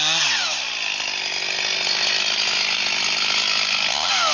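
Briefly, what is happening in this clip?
Two-stroke chainsaw at full throttle cutting into the base of a standing tree trunk.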